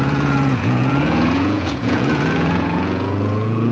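Motorcycle engine pulling away under load, its pitch climbing and dropping back twice at gear changes before settling into a steady run.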